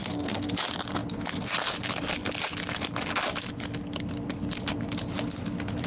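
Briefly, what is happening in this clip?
Foil trading-card pack wrapper being torn and crumpled open by hand.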